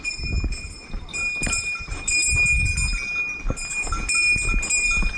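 A small hiker's bear bell jingling again and again with the walking, ringing tones struck over and over, over the thud of footsteps on a dirt trail.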